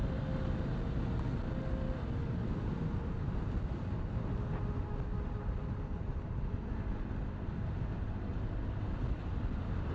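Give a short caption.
Wind rushing over the microphone of a motorcycle at speed, with the Apache 4V's engine note underneath slowly dropping as the bike slows down from high speed.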